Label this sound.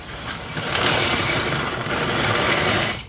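water tap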